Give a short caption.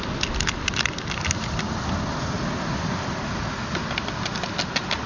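Steady wind noise on the microphone with surf in the background. At intervals comes the crinkle of plastic instant-coffee sachets and their pouch being handled.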